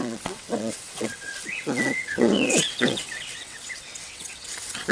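Labrador retriever puppies play-fighting, with short growls and grunts in bursts over the first three seconds, then quieter near the end.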